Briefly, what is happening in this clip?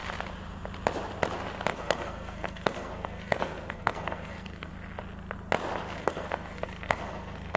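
Aerial fireworks going off.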